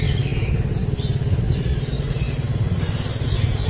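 Small birds chirping in short high calls over a steady low engine hum.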